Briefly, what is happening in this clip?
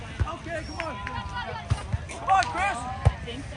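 A grass volleyball rally: several sharp smacks of hands and forearms hitting the ball, with players shouting calls to each other between the contacts.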